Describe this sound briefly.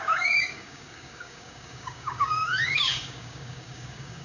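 Baby monkey squealing while being rubbed dry in a towel.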